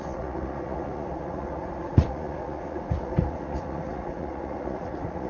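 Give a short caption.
Scattered clicks and knocks of metal parts being handled and fitted together as a brushless motor's can, shaft and end cap are reassembled by hand. A steady background hum runs underneath.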